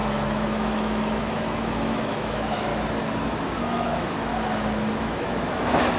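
Steady machinery noise with a constant low hum that drops out about five seconds in, and a short, louder rush near the end.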